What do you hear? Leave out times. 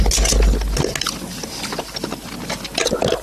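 Close-miked chewing of canned sweet corn kernels: wet mouth clicks and squishes in irregular clusters, with a fork scooping kernels off a metal tray between mouthfuls.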